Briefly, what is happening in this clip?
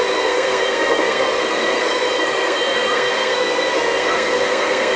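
Helicopter turbine engine and rotors running steadily in a low hover: an unchanging whine made of several constant tones over a steady rushing noise.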